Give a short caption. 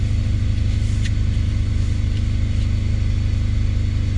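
Steady low rumble of an idling diesel engine, heard inside a semi-truck cab.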